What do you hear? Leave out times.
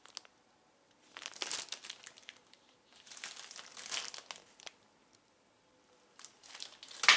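Clear plastic packaging crinkling in several short bouts as a pack of firework tubes is handled. A single sharp knock.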